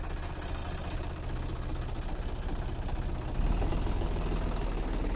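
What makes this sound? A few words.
tractor engine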